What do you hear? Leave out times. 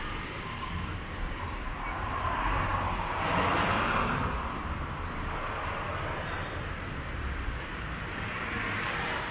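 Street traffic: a steady low rumble of vehicles.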